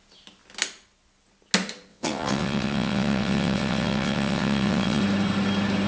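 Two sharp clicks, then a small metalworking lathe's motor and spindle start up about one and a half seconds in and run on steadily with a strong hum, turning the chuck and the clamped aluminium workpiece.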